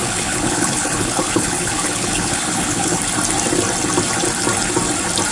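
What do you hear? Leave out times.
Kitchen faucet running steadily, its stream splashing into a shallow ceramic bowl and onto a bathing green-cheeked conure, with spill-over into the steel sink.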